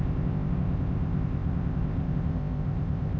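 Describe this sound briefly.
Diesel pickup truck engine heard from inside the cab, its pitch falling slowly as the truck slows after a quarter-mile drag run.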